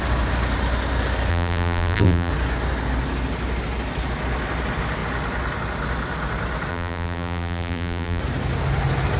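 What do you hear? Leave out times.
MAN TGX 26.480 truck's six-cylinder diesel engine idling steadily.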